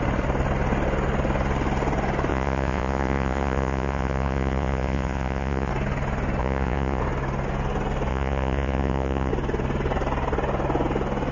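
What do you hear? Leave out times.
Airbus AS350 B3 single-turbine helicopter running with its main rotor turning: a steady rotor beat over turbine noise.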